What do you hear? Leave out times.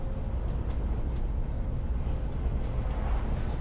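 VDL city bus driving, heard from the driver's cab.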